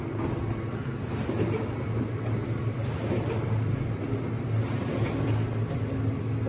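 Snack-tub packaging line running: slat conveyor and labelling machine give a steady low hum with a few clicks and knocks scattered through it.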